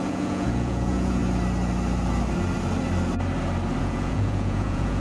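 Farm tractor's diesel engine running steadily, its low rumble shifting in strength a few times.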